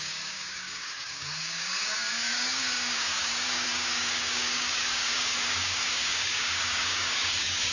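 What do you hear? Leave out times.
Yamaha Exciter 570 snowmobile's two-stroke engine, fitted with PSI dual pipes and flatside carbs, running along under way.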